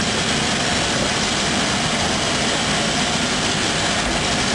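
Kitchen faucet running, a steady stream of water splashing into a stainless steel sink.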